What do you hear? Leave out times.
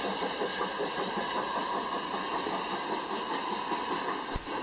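Small steam tank locomotive and its short train of a goods van and a four-wheeled carriage passing close by: a steady rumble and clatter of the train on the rails.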